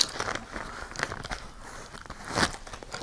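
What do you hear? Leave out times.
Close-miked chewing of crispy fried chicken wings: irregular crunches throughout.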